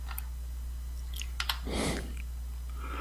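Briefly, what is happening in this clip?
Soft breathing close to the microphone, three long breaths with a thin whistle in each, over a low steady hum.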